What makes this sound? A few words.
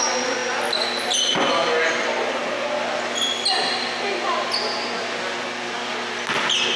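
basketball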